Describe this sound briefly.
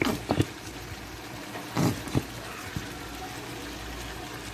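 Chicken and vegetables simmering and sizzling in a frying pan, a steady hiss.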